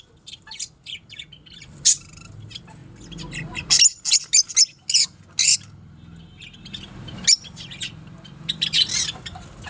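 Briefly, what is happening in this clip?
Peach-faced lovebirds chirping and squawking: short, shrill calls given singly and in quick runs.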